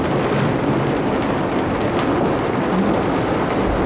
Bickendorf, Köln, Deutschland - cologne, backyard factory hall, april rain
Inside a factory hall. The sound of different states of rain pouring on the roof top. Some high heel boots steps on the concrete floor.
soundmap d - social ambiences and topographic field recordings